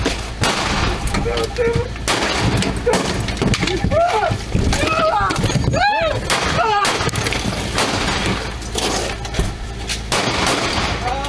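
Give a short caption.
A violent close struggle heard on a police body camera: a long series of sharp bangs and knocks with wordless shouts and cries, all loud.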